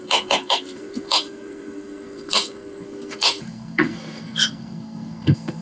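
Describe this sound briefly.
Kitchen knife cutting pineapple on a wooden cutting board.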